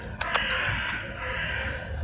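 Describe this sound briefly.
Birds calling: short high chirps repeating steadily.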